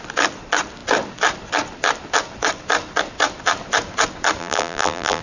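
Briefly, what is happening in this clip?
Chef's knife mincing white onion on a plastic cutting board.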